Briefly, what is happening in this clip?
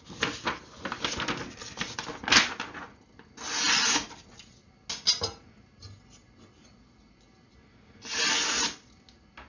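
Sharpened Japanese nakiri knife blades slicing through a sheet of paper in a sharpness test.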